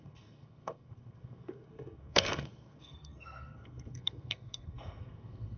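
Flat-blade screwdriver prying a floating rocker arm off its valve and lash adjuster in a Toyota 2GR-FE cylinder head: light metal clicks, then one sharp metallic snap about two and a half seconds in. After the snap come scattered small clicks and brief metallic pings.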